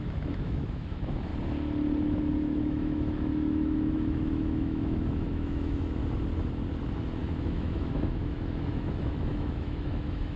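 Motorbike engine running at a steady cruise, with wind buffeting the microphone. The engine note holds steady most of the way and drops back near the end.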